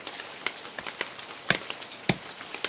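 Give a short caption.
A stone tool striking wood.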